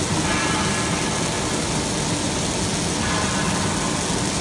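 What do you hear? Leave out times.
Robotic arc welding of steel parts: welding robot torches burning a continuous arc, heard as a steady, dense hiss that does not let up.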